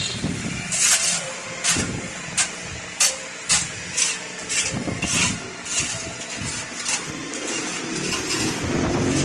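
An engine runs steadily throughout, with irregular sharp clicks and knocks over it, and a louder low rumble near the end.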